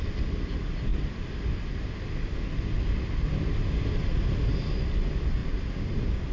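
Wind buffeting the microphone of a head-mounted camera on a moving bicycle: an uneven low rumble that swells and dips.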